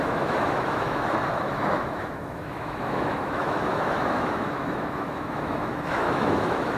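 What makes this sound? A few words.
ocean waves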